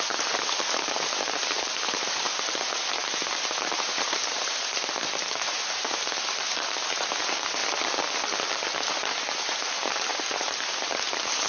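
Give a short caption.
Steady rain falling: a dense, continuous patter of many drops.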